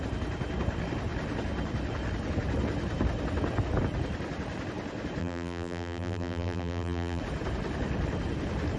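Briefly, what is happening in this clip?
Helicopter rotor and engine noise, loud and steady, heard from aboard at the open cabin door.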